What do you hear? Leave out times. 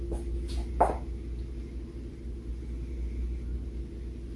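Light knocks of glass canning jars being gripped with a jar lifter and set down on a towel, over a steady low hum.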